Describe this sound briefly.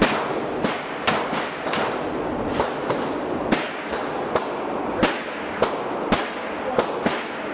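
Handgun shots on an indoor shooting range: a rapid string of sharp reports at irregular intervals, some louder than others, each with an echoing tail from the range.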